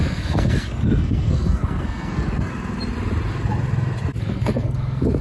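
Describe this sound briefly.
Cotswold stones being handled and set into mortar: irregular knocks of stone on stone and scrapes, over a steady low mechanical hum.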